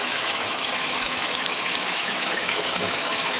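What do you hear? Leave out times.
Steady rushing water in a bathtub.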